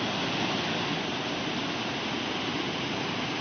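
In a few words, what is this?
floodwater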